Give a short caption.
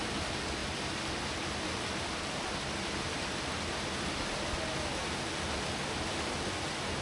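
Verzasca River rapids rushing over rock slabs: a steady, loud wash of white water.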